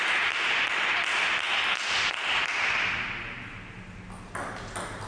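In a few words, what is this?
table tennis ball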